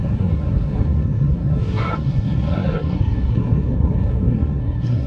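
Motorcycle engine running steadily as the bike rides along, with wind on the microphone. Two brief higher tones sound about one and a half and two and a half seconds in.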